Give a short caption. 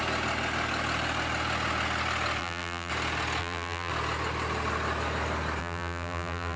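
1998 Dodge Ram's 12-valve 5.9-litre Cummins inline-six diesel idling steadily through a straight-piped exhaust.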